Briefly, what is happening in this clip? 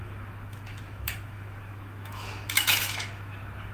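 Plastic clicks and snaps from a washing machine control panel's plastic housing being handled and pried at with a screwdriver.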